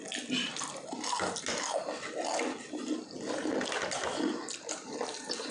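Eating crispy fried chicken: irregular crackling as the crunchy breading is torn off and bitten, with wet chewing sounds.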